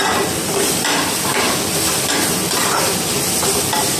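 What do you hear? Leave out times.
Metal spatula scraping and knocking against a metal kadhai as diced vegetables are stirred to mix in spice powders, over a steady sizzle of frying.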